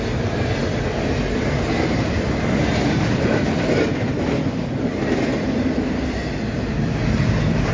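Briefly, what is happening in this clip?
Norfolk Southern freight train's intermodal well cars rolling past at close range: a steady rumble of steel wheels on rail, with occasional clacks over the rail joints.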